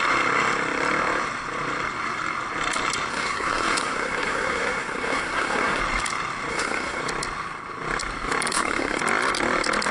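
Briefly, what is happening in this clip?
Dirt bike engine running under changing throttle on a rough desert trail, with wind rush on the mounted camera's microphone and scattered sharp clicks and knocks from stones and bumps.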